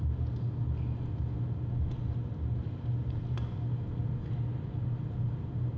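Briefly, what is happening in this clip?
Steady low mechanical hum filling the room.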